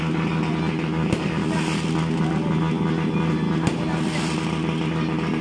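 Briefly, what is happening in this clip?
New Year fireworks going off.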